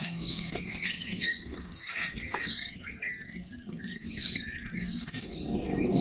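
Small birds chirping repeatedly in short calls over a steady high-pitched whine. About five and a half seconds in, rustling and swishing through waterside plants builds and gets louder.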